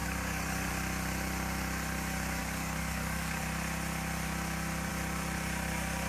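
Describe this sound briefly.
Kersten K1500 weed brush running steadily: its small petrol engine holds a constant speed while the rotating wire brush scrubs weeds and grit from the kerb edge and asphalt.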